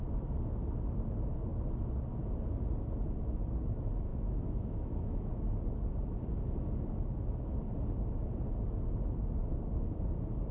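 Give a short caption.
Car cruising at highway speed: steady tyre and engine noise heard from inside the cabin.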